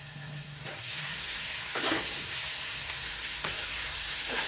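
Mixed vegetables sizzling in a metal wok while a metal utensil stirs them, scraping and clinking against the pan a few times, over a steady low hum.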